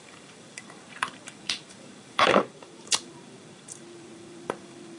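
Lipstick being applied and the tube handled: a scattering of soft clicks and lip smacks, the loudest just under two and a half seconds in, then a faint steady hum over the last couple of seconds.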